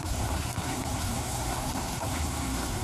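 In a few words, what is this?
rain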